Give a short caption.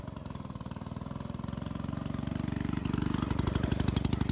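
Single-cylinder two-stroke engine of a 1921 Cleveland lightweight motorcycle running on the road with a fast, even popping exhaust.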